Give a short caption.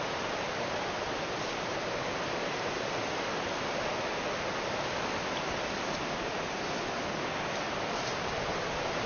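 Fast-flowing forest stream rushing steadily over rocks, growing slightly louder in the later part.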